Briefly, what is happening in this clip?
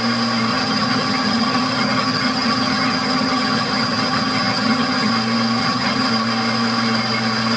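Pampered Chef Deluxe Cooking Blender running steadily on its grind setting, its blades churning honey roasted peanuts into peanut butter late in the grind as the butter turns creamy. A loud, even motor whine over a rushing noise, holding one pitch throughout.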